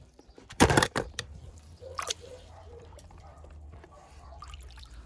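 A small toy car dropping into water: a short splash a little over half a second in, then a few faint drips and sloshes.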